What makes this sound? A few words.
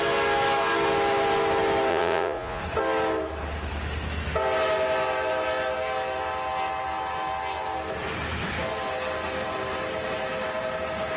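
train horn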